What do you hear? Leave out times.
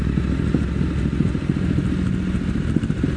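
Triumph Scrambler 900's parallel-twin engine running steadily as the motorcycle rolls slowly, heard close up from the rider's seat inside a concrete underground car park.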